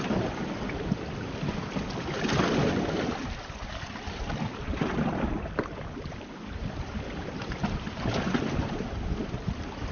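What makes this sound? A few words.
waves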